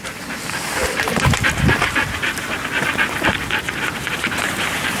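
A dog panting close by, in quick, even breaths several times a second.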